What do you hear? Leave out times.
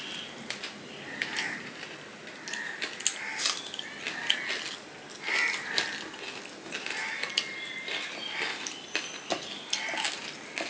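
Fingers mixing cooked rice and fried hilsa fish on a plate: soft wet squishing with many small clicks and taps.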